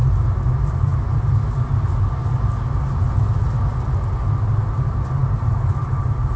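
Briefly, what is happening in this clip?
Steady road and engine rumble heard inside the cabin of a car cruising on a highway, deep and even, with a faint steady whine above it.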